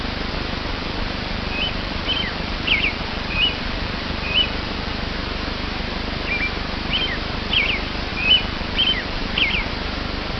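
A songbird singing two short phrases of quick high chirps, the first starting about one and a half seconds in and the second about six and a half seconds in, over a steady hiss.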